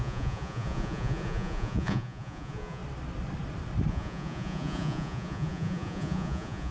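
Mitsubishi Fuso Canter dump truck's diesel engine running steadily while the tipper bed is raised to dump its load. A single sharp bang about a third of the way in, after which the engine sound drops somewhat, and a duller thump a couple of seconds later.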